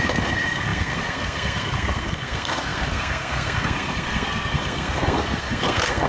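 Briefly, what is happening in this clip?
Wind rushing over the microphone and a motorbike engine running while riding.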